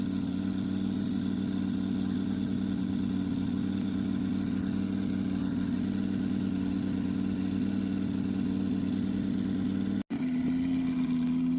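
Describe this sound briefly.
Engine of a giant-scale RC model biplane idling steadily on the ground, one even drone.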